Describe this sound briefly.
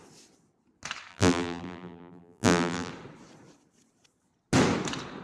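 Aerial fireworks bursting overhead.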